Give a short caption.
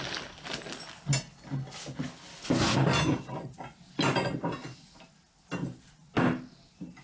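Metal spreader parts and hand tools clanking and knocking as they are handled, with scattered single knocks.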